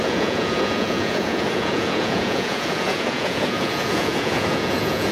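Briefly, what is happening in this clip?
Freight train cars rolling past: a steady, loud rumble and clatter of steel wheels on the rails.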